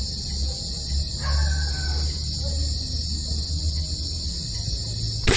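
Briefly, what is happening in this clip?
Night chorus of crickets and other insects, a steady high-pitched trilling drone.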